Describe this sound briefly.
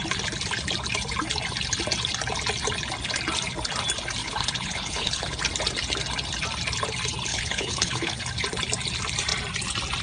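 Water trickling and splashing steadily into a small koi pond, with a steady low hum underneath.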